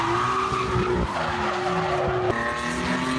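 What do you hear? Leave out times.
Drift cars, among them a red BMW, sliding through corners, their engines revving hard and rising and falling in pitch with the throttle over the hiss of spinning, smoking tyres.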